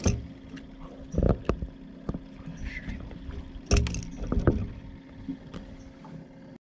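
Handling noise and a few sharp knocks as a small snook is held and unhooked on a boat, over a steady low hum. The sound cuts out abruptly near the end.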